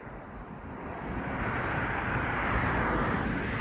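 A road vehicle passing by: tyre and engine noise that swells from about a second in to its loudest near three seconds, then begins to ease.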